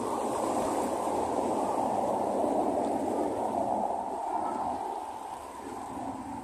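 Rushing noise of street traffic, a vehicle passing close by that swells for a few seconds and fades away near the end.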